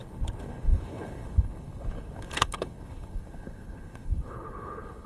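Sharp clicks and rattles of rifle handling at the firing line, loudest in a quick cluster about two and a half seconds in, over low thumps of wind on the microphone. A faint steady tone starts about four and a half seconds in.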